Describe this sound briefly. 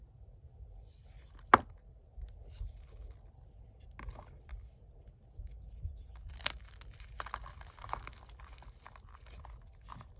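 Soft gym chalk blocks being broken up and crushed by hand.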